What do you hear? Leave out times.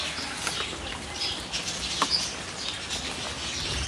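Small birds chirping in short, scattered calls over a soft, steady hiss.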